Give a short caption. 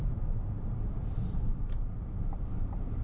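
Cabin noise of a 2021 Cadillac Escalade ESV on the move: a steady low rumble of road and engine noise, with a few brief faint hisses.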